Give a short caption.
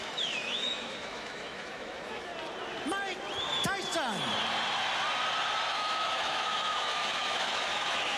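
Arena crowd noise at a boxing match: a steady din of cheering and shouting.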